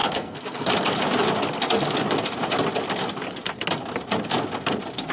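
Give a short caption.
Heavy rain hitting a storm-chasing vehicle: a steady, dense clatter of individual drop hits on the body and glass.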